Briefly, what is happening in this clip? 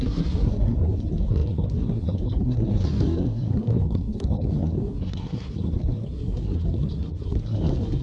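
Seawater splashing and sloshing against a camera held at the surface by a swimmer, over a heavy, steady rumble of wind on the microphone, with occasional louder splashes.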